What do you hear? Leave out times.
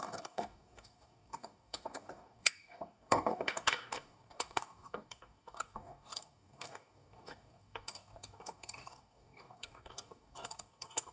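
Hand ratchet clicking as it works a long extension, backing out the intake manifold bolts: runs of rapid ratchet clicks with a few short pauses between the strokes.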